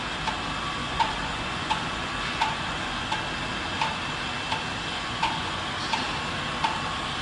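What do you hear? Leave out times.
RFID dry inlay laminating machine running.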